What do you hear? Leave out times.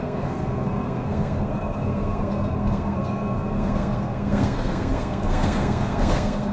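Trolleybus driving in traffic, heard from inside: a steady rumble of road and tyre noise.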